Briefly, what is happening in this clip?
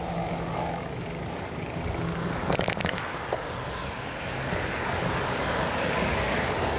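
Steady rushing noise of a bicycle ride.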